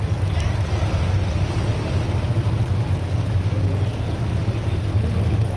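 Several demolition derby cars' engines running together, a loud steady rumble.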